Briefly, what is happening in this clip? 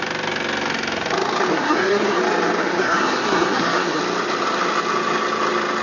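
Black+Decker cordless reciprocating saw cutting through the HMMWV's aluminium body panel, its blade chattering steadily in the metal. The pitch of the cut shifts a few times as the load changes.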